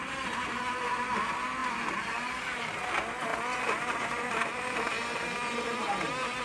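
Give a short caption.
A portable rechargeable bottle blender running steadily, its motor whining as it churns chunks of carrot in water; its battery is low.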